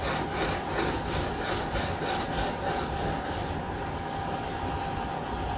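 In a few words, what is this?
chalk on paper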